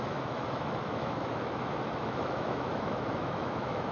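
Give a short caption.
Ocean surf breaking and washing onto the beach, a steady roar of sea noise.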